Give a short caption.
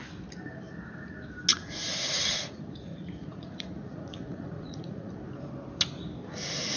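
Chewing of firm, unripe young mango slices close to the microphone, with wet mouth clicks and several short loud crunches.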